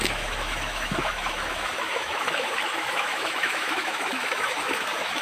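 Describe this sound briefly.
Shallow rocky forest creek running and trickling over stones: a steady, even rush of water.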